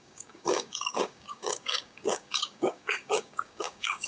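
Crisp skin of McDonald's fried chicken crunching as it is bitten and chewed: a quick run of sharp crunches, about three a second, starting just under a second in.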